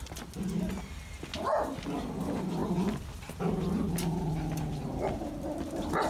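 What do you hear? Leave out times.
Footsteps on a brick footpath at a walking pace. Over most of it runs a drawn-out, pitched growling and whining sound, with two sharper, louder cries.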